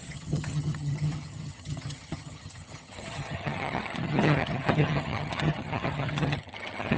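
Mountain bike riding over a rough trail: tyre rumble with irregular knocks and rattles from the bike, which become busier about halfway through.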